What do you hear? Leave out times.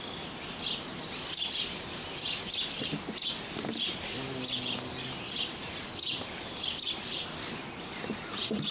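Bird chirping.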